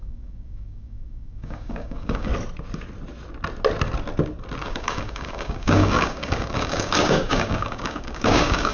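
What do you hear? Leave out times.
A LEGO set's cardboard box being handled and torn open, the card crinkling and ripping with a few sharp snaps.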